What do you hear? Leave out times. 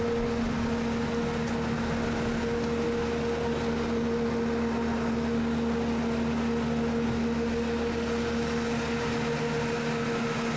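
Gondola lift running: a steady mechanical hum carrying a constant low whine.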